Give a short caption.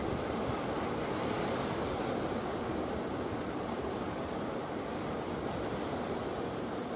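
Big ocean waves breaking on a beach: a steady, unbroken rush of surf.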